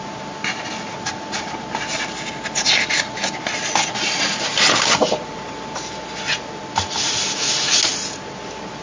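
Stiff card and paper sheets sliding and rubbing against each other as they are handled, a run of short scrapes and rustles, with the loudest slide about halfway through and a sharp one near the end.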